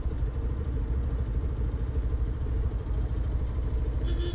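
Motorcycle engine running low and steady in slow, jammed traffic. A vehicle horn gives a short beep near the end.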